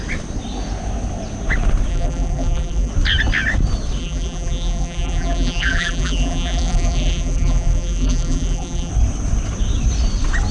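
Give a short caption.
Small birds chirping and calling around a backyard feeding table, many short calls overlapping throughout.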